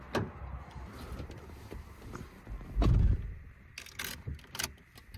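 A Toyota iQ's driver door: a couple of knocks from the handle and door near the start, then one heavy thump as the door shuts about two and a half seconds in. A few light clicks and key jingles follow as the key goes to the ignition.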